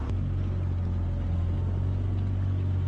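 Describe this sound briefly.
Honda four-stroke tiller outboard running the boat along at speed, a low engine drone with the wash of water.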